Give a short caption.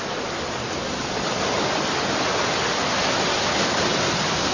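Sea surf washing.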